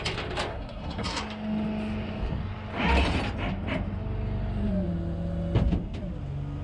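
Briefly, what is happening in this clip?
Tow truck engine running at raised idle under a long stretch of metal clanking and scraping.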